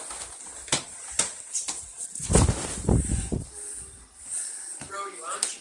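Handling noise on a phone microphone as the phone is carried: a few sharp knocks, and a loud rubbing rumble about two and a half seconds in lasting about a second.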